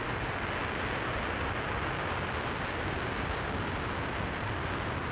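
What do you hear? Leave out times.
RS-25 liquid-hydrogen/liquid-oxygen rocket engine firing steadily in a static hot-fire test: a dense, even rushing noise with gentle swells in level, and no breaks.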